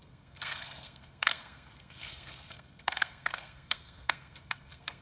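Gumboot-dance claps and slaps by a group of dancers: a scuff and a single sharp slap early on, then from about three seconds in a quick flurry of claps settling into a steady beat of about two and a half claps a second.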